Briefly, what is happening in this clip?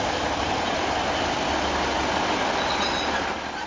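Northern Rail diesel multiple unit approaching and drawing into a station platform, its engine and wheel noise growing steadily louder.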